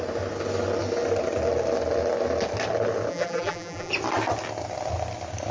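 Small vibrating bug toys, cheap Hexbug Nano knock-offs, buzzing steadily as they skitter over the plastic floor of a laundry basket. A few knocks against the plastic basket come as the cat moves in it, the loudest about four seconds in.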